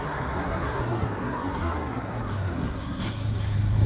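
Mercedes A45 AMG's turbocharged four-cylinder engine, with a stage 2 downpipe, running as the car drives up, its low exhaust note growing louder near the end as it closes in.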